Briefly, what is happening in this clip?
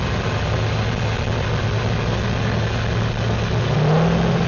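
Vehicle engine and road noise heard from inside the cabin while driving on snow, with a steady low hum.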